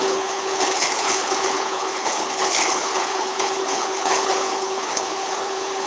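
Land-clearing machinery, a forestry mulcher and a tracked excavator, running with a steady diesel drone and hum. Over it, branches and brush crack and splinter repeatedly, most densely from about one to four and a half seconds in.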